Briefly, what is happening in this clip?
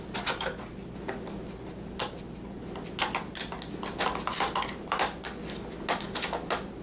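Plastic Nina Ottosson Dog Brick puzzle toy clattering as a dog works its sliding blocks: irregular clicks and knocks, coming in quick clusters.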